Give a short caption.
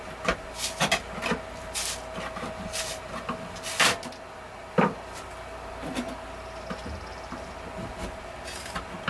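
Scattered clicks and knocks of things being handled at a kitchen counter, over a steady hum.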